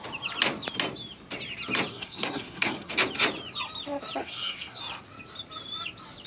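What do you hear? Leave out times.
Polish chickens calling.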